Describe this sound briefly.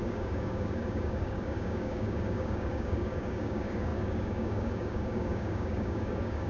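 Running sound recorded aboard a 313 series electric train moving along the line.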